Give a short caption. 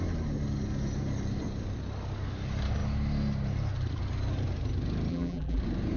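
Quad bike (ATV) engines being ridden hard over a sandy off-road trail, the revs rising and falling again and again as the throttle is opened and eased off.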